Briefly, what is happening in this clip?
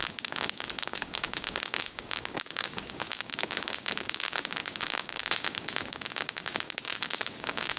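Wood campfire crackling, with a steady stream of quick pops and snaps.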